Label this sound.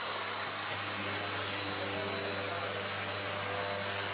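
power planer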